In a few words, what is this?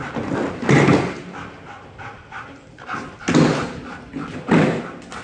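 dog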